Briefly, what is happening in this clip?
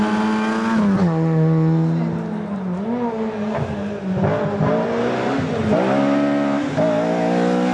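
Rally cars, among them Lada saloons, passing one after another at full throttle, their engines revving up and dropping back again and again through gear changes, with bursts of tyre noise.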